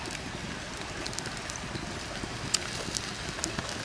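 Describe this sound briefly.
Open wood fire crackling under a hot cooking stone.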